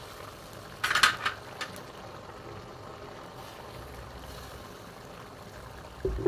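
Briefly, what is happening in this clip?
Curry simmering and bubbling in a wok, with a metal ladle stirring, scraping and clinking against the pan.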